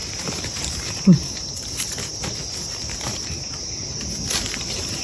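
Insects chirring steadily in forest undergrowth, with faint rustles and ticks as mushrooms and leaf litter are handled. A person gives one short, falling grunt about a second in.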